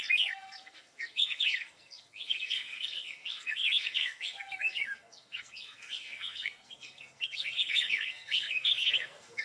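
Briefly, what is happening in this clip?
Caged red-whiskered bulbuls singing.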